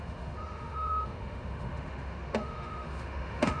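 Stunt scooter wheels rolling on concrete pavement in a steady low rumble, with two sharp knocks about two and a half seconds in and a second later as the scooter meets the ledge.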